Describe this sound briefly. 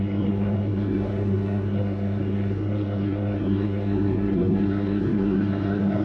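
Excavator's diesel engine running steadily, heard from inside the cab while the machine digs and loads soil.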